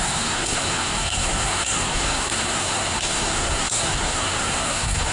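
A person chewing food: scattered small clicks and smacks, with a soft low thump about five seconds in.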